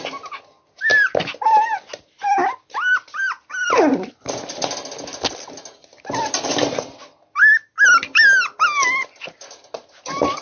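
Six-week-old puppies play-fighting, with many short high yips and squeals that rise and fall in pitch. About four seconds in comes one longer yelp that drops sharply, and rough puppy growls fill the gaps.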